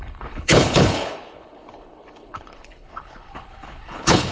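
Two quick gunshots from an M4-style rifle under a second in, then faint handling clicks as the shooter switches to a pistol, then two pistol shots near the end.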